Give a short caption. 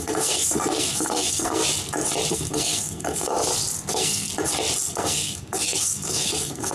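A steel spoon stirs urad dal and chana dal roasting in a metal kadai. The lentils rattle and the spoon scrapes against the pan in quick ticks.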